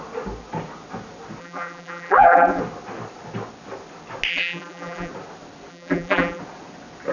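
A German Shepherd's paws tapping and shifting on a wooden training platform, with one short, loud, high-pitched whine about two seconds in. A sharp click comes about four seconds in.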